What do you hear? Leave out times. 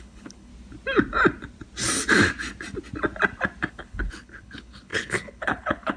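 A person laughing in repeated bursts of breathy, gasping laughter.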